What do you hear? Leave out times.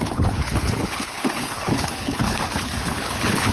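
Steady water splashing and churning as milkfish thrash in a seine net hauled through shallow pond water, with many small splashes throughout.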